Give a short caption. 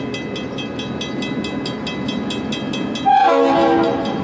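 Railroad crossing's mechanical warning bell starts ringing and keeps up a fast, steady beat as the signals activate, while an approaching freight train led by GP38M-2 diesel locomotives rumbles louder.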